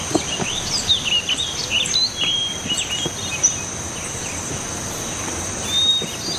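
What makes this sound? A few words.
insects and birds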